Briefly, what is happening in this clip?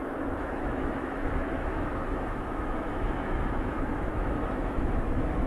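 Boeing 777 jet engines running at low thrust as the airliner taxis, a steady jet noise with a low rumble.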